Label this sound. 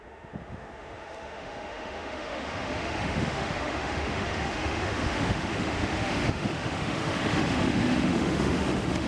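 diesel train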